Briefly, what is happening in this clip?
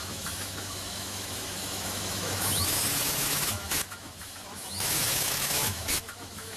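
Vertical film-pulling packaging machine running through its cycles.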